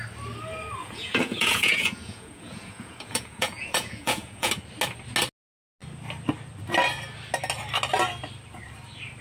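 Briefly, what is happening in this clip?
Stainless steel kitchenware clinking and knocking: a lidded steel bowl handled with a steel spatula and set down on a steel plate.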